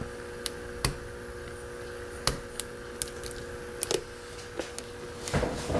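Small irregular metallic clicks and ticks of a hook pick working the pin stacks of a six-pin mortise lock cylinder under light tension from a tension wrench. Near the end comes a quicker run of louder clicks and scraping.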